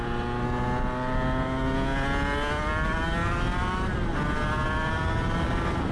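Honda NSR250R MC21's two-stroke V-twin engine pulling hard, its pitch rising steadily. About four seconds in there is a brief break as it shifts up, and it picks up again at a lower pitch before easing off near the end. Wind rushes on the microphone throughout.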